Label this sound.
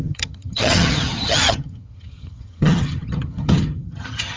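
cordless drill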